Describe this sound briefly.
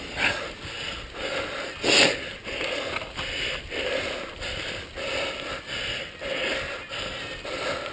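Mountain bike rolling down a dry dirt trail: tyres crunching over the dirt and the bike rattling.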